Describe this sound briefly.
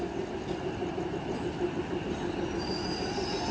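Diesel-electric multiple unit (DEMU) train pulling into the platform and running slowly past close by, its engine and running gear rumbling steadily.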